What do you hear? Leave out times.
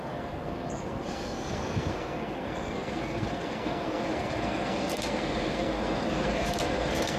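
Nohab MY-class diesel-electric locomotive with a two-stroke EMD V16 engine, running as it approaches slowly and growing steadily louder.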